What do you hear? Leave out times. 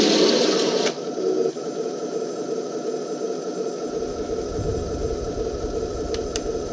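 RC Walker Bulldog light tank model running, its small electric drive motors and gearboxes whirring steadily.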